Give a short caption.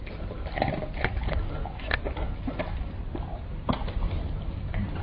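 A dog chewing and smacking on small bits of food fed to it by hand, with scattered clicks and taps of fingers and food on a plate and tabletop.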